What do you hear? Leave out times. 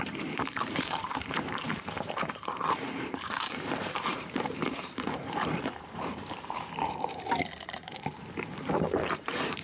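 Close-miked mouth sounds of a man eating sweet potato pizza: repeated crunchy bites and chewing of the crust and topping.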